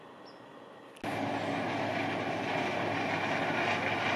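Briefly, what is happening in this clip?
Combine harvester running steadily.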